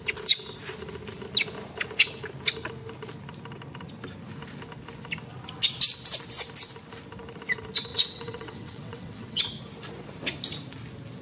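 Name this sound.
monkey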